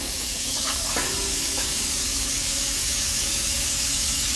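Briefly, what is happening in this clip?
Hypertherm Powermax900 plasma arc cutter cutting steel plate: a steady hiss of the arc and compressed air.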